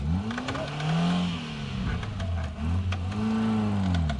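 Suzuki Jimny 4x4's engine revving up and dropping back again and again, about three rises and falls, as it claws up a muddy slope. There is some scattered clatter.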